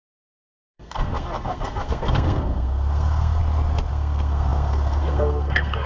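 Propeller aircraft engine idling, a steady low drone heard from inside the cockpit, starting abruptly about half a second in.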